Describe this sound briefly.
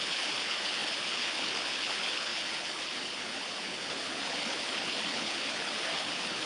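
Mountain waterfall swollen with peak snowmelt runoff, whitewater pouring down rock in a steady, unbroken rush.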